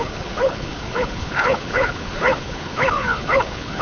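A sled dog yipping over and over, short high yelps coming about two a second.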